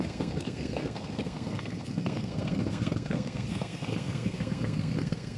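Outdoor ambience of people in an open square: indistinct voices and general bustle, with a steady low rumble of wind on the microphone.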